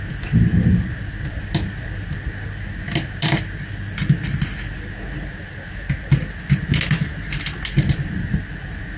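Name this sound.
drone body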